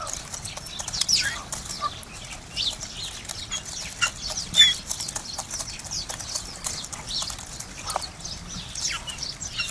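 Sparrows chirping busily and continuously, many short, quick, high chirps, with scattered sharp taps of pheasants pecking seed from a wooden feeder tray. One louder, sharper sound comes about halfway through.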